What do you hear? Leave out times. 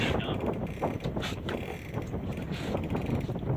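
Wind buffeting the microphone over the wash of open-sea water around a boat.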